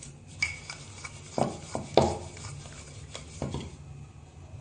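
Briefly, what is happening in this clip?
Kitchen utensils knocking and clattering irregularly, with some rubbing, while chapatis are being made, over a steady low hum.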